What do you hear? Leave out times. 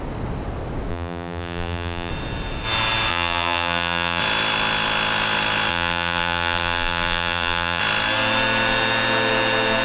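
Wind rushing through trees, growing louder in gusts.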